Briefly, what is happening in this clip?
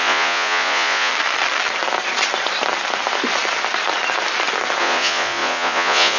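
Steady patter of rain: an even hiss with many scattered sharper drop clicks at irregular times.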